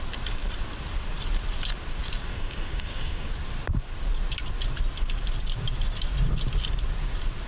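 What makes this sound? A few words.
climbing gear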